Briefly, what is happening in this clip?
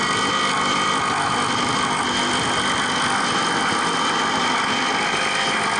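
Corded jigsaw running steadily as it cuts a curve through a large board, a steady high whine over a noisy hiss.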